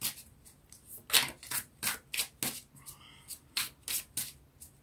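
A tarot deck being shuffled by hand: a run of short, sharp card slaps, irregular at about three a second.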